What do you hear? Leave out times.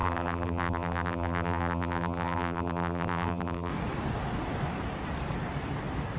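A car passing close on the street.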